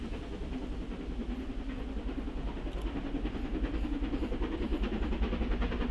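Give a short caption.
Mainline steam locomotive approaching at speed with its train.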